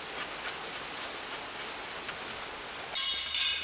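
Steady faint hiss with light scattered ticks, then about three seconds in a loud metal-on-metal clinking and ringing of hand tools at the wheel's axle nut, in two short bursts.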